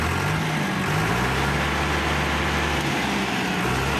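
Diesel engine of a new Digitrac PP51i 60 HP tractor running. It rises in pitch over about the first second as the throttle is opened, holds at the higher speed, then dips briefly around three seconds in and picks up again near the end.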